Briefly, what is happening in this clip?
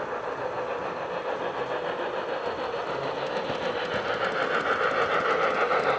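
G-gauge model train running along the track and passing close by, with a rapid, even rhythmic clicking that grows louder as it nears.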